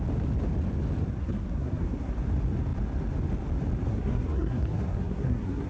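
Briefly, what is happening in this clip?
Wind rushing over the microphone of a moving Royal Enfield Himalayan motorcycle: a steady low rumble with no distinct engine note standing out.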